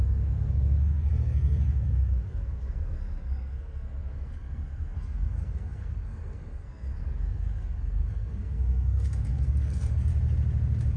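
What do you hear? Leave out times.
Interior of a moving city bus: its engine and drivetrain rumble steadily, swelling and easing as the bus pulls away and slows in traffic.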